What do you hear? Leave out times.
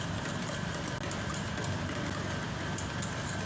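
Wire whisk beating a thin mango cake batter in a stainless steel bowl, its wires ticking against the metal in quick irregular clicks, over a steady low hum.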